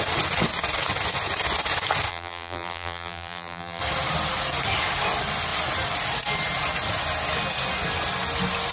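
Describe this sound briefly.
Sweet potato sticks coated in potato starch deep-frying in hot oil in a pan.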